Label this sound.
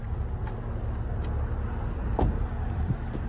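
car door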